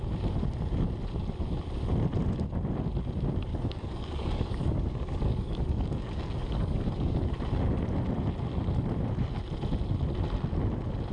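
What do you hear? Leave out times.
Heavy wind buffeting on the camera's microphone during a fast mountain-bike descent, a steady low rumble with tyres crunching and the bike rattling over the rough dirt track.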